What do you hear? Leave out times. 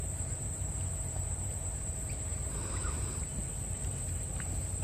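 Outdoor waterside ambience: a steady high-pitched insect drone, wind rumbling on the microphone, and occasional faint bird chirps.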